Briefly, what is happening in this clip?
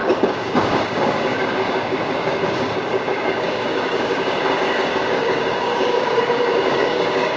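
Electric commuter train running along the track, wheels clicking and clacking over rail joints, with a steady hum beneath.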